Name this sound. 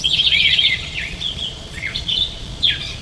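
bird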